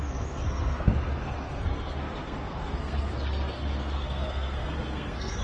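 Small birds chirping in short, high, arching notes near the start and again near the end, over a steady low rumble. There is one short knock about a second in.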